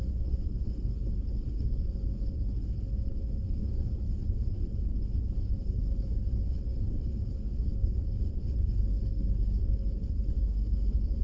ferry Stockholm-Helsinki, contact
2nd deck of the ferry, a cabin. 4 channels recording: convebtional and contact mics
15 October 2017, 22:50